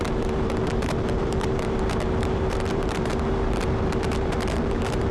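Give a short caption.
Aprilia Tuono 660's parallel-twin engine at full throttle on a top-speed run above 200 km/h, under heavy wind rush on the rider's microphone. The engine note climbs slightly.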